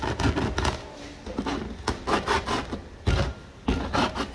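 Whole black peppercorns crushed under the base of a wooden pepper mill on a plastic cutting board: gritty crunching and rubbing, broken by several sharper knocks of wood on the board, the loudest at the start and around three and four seconds in.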